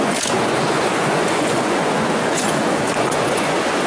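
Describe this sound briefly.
Footsteps over sticks and stones on a forest floor, with a handful of sharp twig snaps and cracks at irregular moments, over a steady rushing noise.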